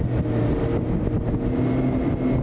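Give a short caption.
Wind buffeting the microphone over a motorboat engine running on the water.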